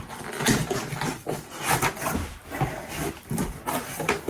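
A cardboard box being opened and handled, with two sharp knocks of cardboard near the start and then irregular scraping and rustling as the box top is lifted.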